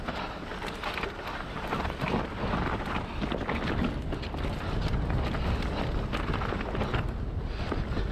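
Mountain bike riding down a rough trail: wind rushing over the microphone with constant rolling noise and frequent short knocks and rattles from the bike over rough ground.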